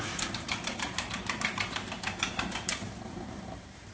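Eggs being beaten with a fork in a ceramic plate: quick light clinking taps, about five or six a second, stopping about three seconds in.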